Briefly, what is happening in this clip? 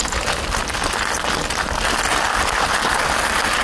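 Bicycle tyres rolling over a leaf-strewn dirt path.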